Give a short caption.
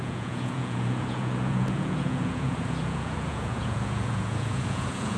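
City road traffic: a steady hum of car and motorcycle engines and tyre noise.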